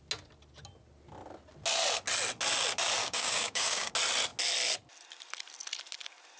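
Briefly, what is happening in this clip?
Socket ratchet wrench clicking as the intake manifold bolts are loosened, with scattered clinks of the tool and bolts.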